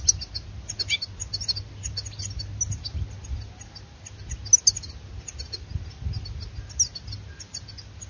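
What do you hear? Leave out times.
European goldfinches twittering: faint, quick runs of high, thin chirps that come in bursts.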